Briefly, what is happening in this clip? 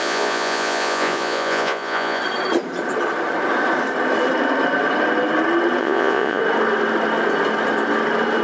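Karosa B931E city bus under way, heard from on board.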